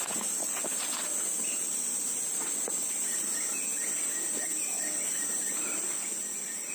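Steady high-pitched insect drone of a tropical plantation, with a few scattered soft clicks; it fades out over the last couple of seconds.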